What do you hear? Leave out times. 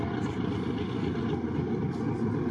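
Boeing B-29 Superfortress's four Wright R-3350 radial piston engines running steadily at taxi power, a dense, even rumble with no let-up.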